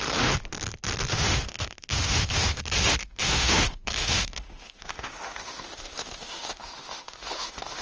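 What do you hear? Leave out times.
Hook-and-loop (Velcro) fastener being pulled apart by hand again and again.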